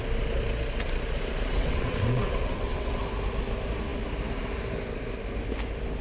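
Steady street traffic noise: a low rumble with a constant engine hum, easing off slightly partway through.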